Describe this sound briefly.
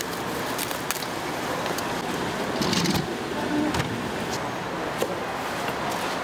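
Busy market food-stall background.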